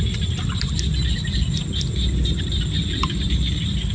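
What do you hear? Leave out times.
Shallow water trickling and splashing as hands scoop and pack wet mud around a bamboo fish trap, with scattered sharp splashes and slaps, over a steady low rumble.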